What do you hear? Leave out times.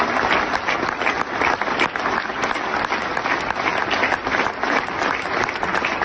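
Large audience giving a standing ovation: dense, steady applause of many people clapping, with no break.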